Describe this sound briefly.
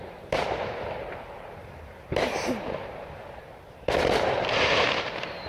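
Fireworks going off.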